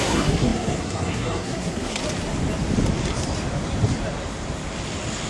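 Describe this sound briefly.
City street noise.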